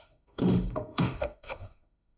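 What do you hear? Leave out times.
A few faint clicks.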